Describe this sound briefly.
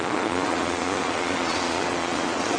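Interior of an MTR Tseung Kwan O line subway car running through a tunnel: a steady, loud rumble of wheels on rail.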